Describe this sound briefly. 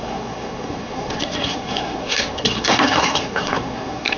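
Handling noise from phone-box packaging: sharp clicks, taps and crinkles of plastic wrap and cardboard trays as packaged earphones and cables are lifted out and turned in the hands.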